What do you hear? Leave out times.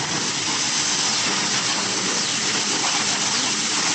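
Steady rushing hiss of water being sprayed from a wash hose onto a motorcycle.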